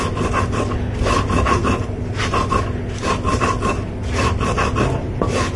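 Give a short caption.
A hand stone grinding on a flat stone slab (sil-batta), scraping back and forth through a wet salt, green chilli, red chilli and cumin paste.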